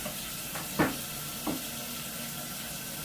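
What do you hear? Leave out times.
Steady background hiss with a few light knocks and taps from hands and tools on the fondant and stone counter while fondant is smoothed over a cake.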